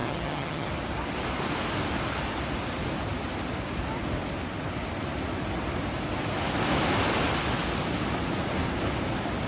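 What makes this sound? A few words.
ocean surf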